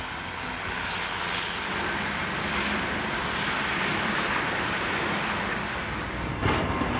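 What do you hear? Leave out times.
Steam locomotive hissing steadily as it blows off steam.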